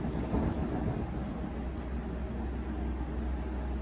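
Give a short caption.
Interior of a Metropolitan line S8 Stock Underground train running at speed: a steady low rumble of wheels and motors in the carriage, with a few light clicks.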